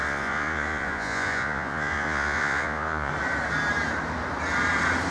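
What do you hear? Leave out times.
A colony of crows cawing, many calls overlapping without a break, over a steady low hum in the background.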